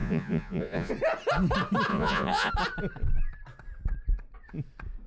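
Several men laughing hard together, loudest in the first three seconds. It dies down to a thin, high, held wheeze and breaths, then picks up again near the end.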